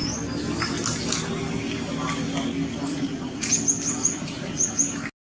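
Short high-pitched animal chirps over a steady background, with a quick run of them about three and a half seconds in. The sound drops out completely for a moment near the end.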